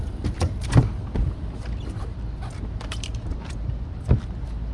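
Knocks and clatter of gear being handled on a bass boat's deck, with the loudest thump about a second in and another near the end, over a steady low rumble.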